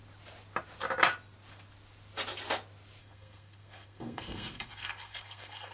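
A spoon clinking sharply against a glass measuring jug a few times, then, from about four seconds in, stirring a liquid mixture of egg, water and coconut milk powder in the jug.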